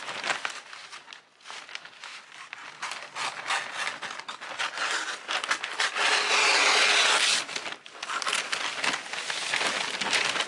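Glossy rainbow wrapping paper crinkling and rustling as it is handled, folded and pressed around a gift. About two-thirds of the way through comes a louder continuous swish lasting about a second and a half, as the paper is slid or cut.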